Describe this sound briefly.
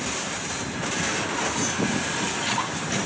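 Freight wagons rolling past close by: a steady rumble of steel wheels on rail.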